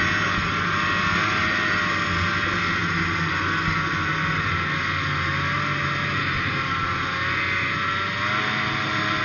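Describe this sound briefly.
Polaris snowmobile engine running under way.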